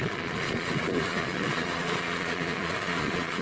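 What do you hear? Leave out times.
Kubota DC105X rice combine harvester running as it cuts standing rice.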